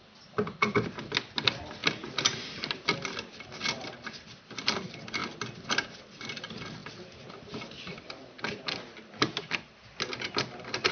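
Rapid, irregular clicking and scraping of copper ground wires and a screw being worked into a metal electrical outlet box by hand, with a short pause about nine seconds in.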